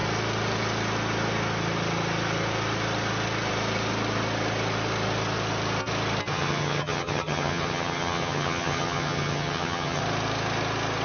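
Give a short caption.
Gas engine of a Woodland Mills HM130 MAX portable band sawmill running steadily under load as the band blade cuts along a log.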